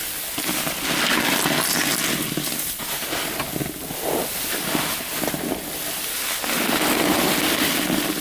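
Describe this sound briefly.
A soaked sponge squeezed in a tub of foamy soapy water.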